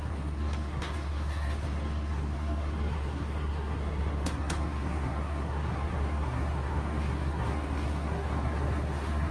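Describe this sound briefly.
Construction site noise: a steady low drone of running heavy equipment, with scattered knocks and clicks and faint voices.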